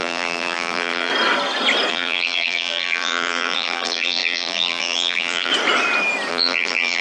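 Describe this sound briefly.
Small birds chirping and trilling over a steady outdoor background hiss.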